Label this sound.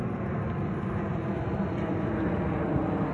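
jet airliner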